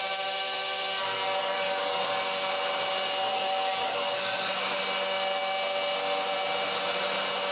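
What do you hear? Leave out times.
Homemade CNC router milling a contour in fibreboard.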